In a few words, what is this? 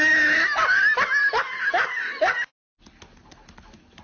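voice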